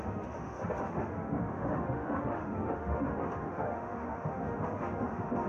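Rumble and irregular clatter of train wheels on the rails as LHB passenger coaches pass close alongside, heard from the open door of a moving train.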